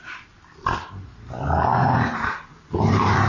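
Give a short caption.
Rottweilers growling as they play-fight.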